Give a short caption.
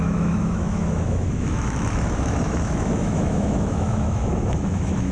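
Ford Crown Victoria's V8 racing engine running hard, heard from inside the stripped race car's cabin as a loud, steady low drone mixed with tyre and dirt noise.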